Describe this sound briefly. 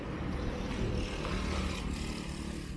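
Road traffic going by on a city avenue: cars passing with a low rumble and tyre noise.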